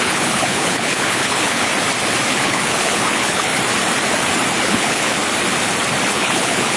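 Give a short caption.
A stream running steadily over rocks: a constant, even sound of flowing water.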